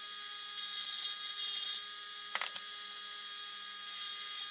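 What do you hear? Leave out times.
Small handheld electric rotary tool running with a steady whine as it works a small silver lighter part.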